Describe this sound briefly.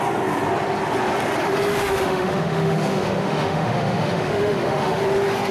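Several Pro Stock race cars' V8 engines running at racing speed in a close pack, a steady engine drone whose pitch wavers slightly as the cars come past.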